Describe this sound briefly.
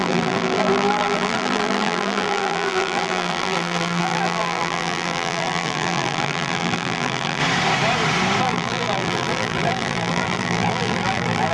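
Engines of a pack of autocross buggies racing together at high revs, many overlapping pitches rising and falling as the cars accelerate and shift.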